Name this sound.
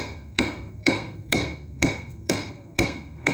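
hammer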